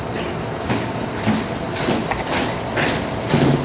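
Homemade homopolar motor: a bent copper wire spinning on an AA battery over a rare earth magnet, its lower end scratching and clicking irregularly as it rubs around the magnet.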